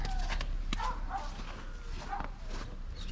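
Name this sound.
footsteps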